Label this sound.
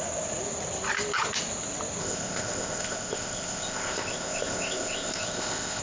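insects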